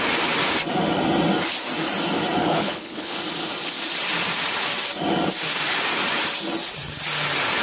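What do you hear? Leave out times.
Electrolux Supercyclone 2100 W vacuum cleaner running at full power with its restored motor.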